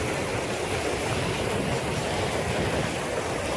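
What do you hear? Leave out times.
Steady rushing outdoor noise with an uneven low rumble underneath.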